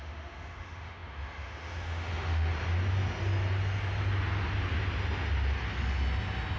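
Radio-controlled paramotor's propeller motor running overhead, growing louder about one and a half seconds in as it comes closer, over a low irregular rumble.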